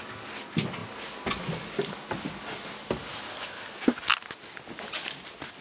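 Irregular light knocks, clicks and rustles of someone moving about inside a small sailboat, from the cabin up into the canvas-enclosed cockpit.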